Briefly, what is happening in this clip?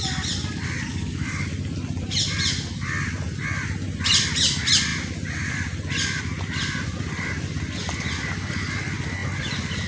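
Birds calling outdoors.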